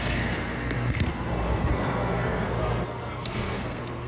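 Handling noise from a phone held against a fleece coat: rumbling and rubbing with a few sharp knocks between one and two seconds in, over a steady low hum. The rumble drops off about three seconds in.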